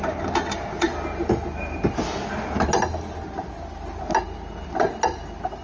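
Scattered light metallic clicks and knocks from a screwdriver working an alignment screw into a steel telescoping basketball pole, the loudest about five seconds in.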